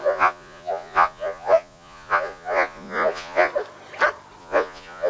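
German shepherd barking rapidly and repeatedly, about two to three barks a second.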